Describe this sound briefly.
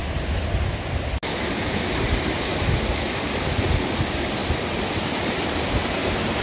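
Steady rushing of a rocky mountain stream.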